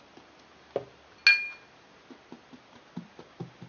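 A single glass clink with a short bright ring about one and a half seconds in, after a softer tick. About halfway through, faint quick soft taps begin, about four a second.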